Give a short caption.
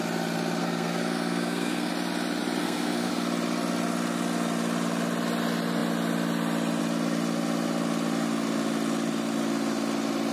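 John Deere 5055 tractor's diesel engine working hard as it pulls a heavily loaded sugarcane trolley.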